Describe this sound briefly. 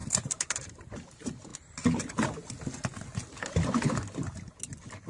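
Irregular clicks, knocks and scraping as barnacles are picked and pried off a small sea turtle's shell by hand.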